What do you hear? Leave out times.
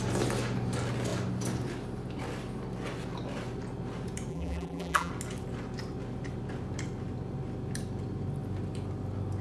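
Cereal being eaten with a metal spoon from a ceramic bowl: scattered clinks and knocks of the spoon against the bowl and chewing of the crunchy cereal, over a steady low hum.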